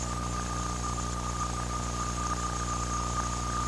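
Steady hiss and electrical hum with a constant high-pitched whine, the noise of an old camcorder videotape soundtrack, cutting off suddenly at the very end.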